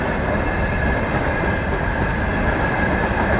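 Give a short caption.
Freight wagons rolling past at speed.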